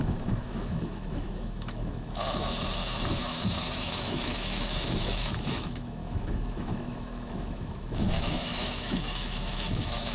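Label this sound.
fishing reel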